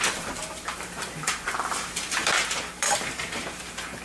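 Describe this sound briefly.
Dry-erase marker squeaking and scratching on a whiteboard as words are written, in a series of short strokes.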